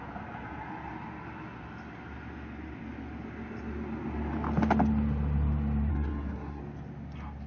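A motor vehicle passing by: a low engine and road rumble that swells to a peak about four and a half seconds in and then fades away.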